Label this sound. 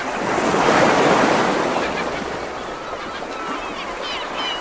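ocean waves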